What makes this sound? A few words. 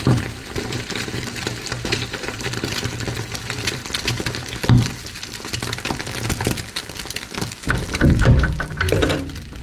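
frying egg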